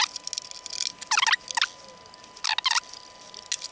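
Plastic squeaking and creaking in about five short bursts as a plastic front bezel frame is worked off a CD-RW drive's metal chassis.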